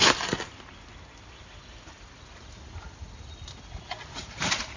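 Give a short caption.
Dry twigs, brush and pine needles rustling and crackling as a person pushes through them.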